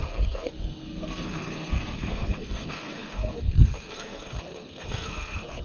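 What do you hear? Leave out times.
Spinning reel on an ultralight rod working against a hooked milkfish.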